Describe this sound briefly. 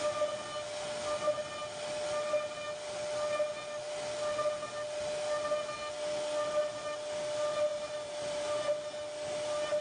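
CNC router spindle whining steadily as its bit carves relief into a wooden panel, with a cutting hiss.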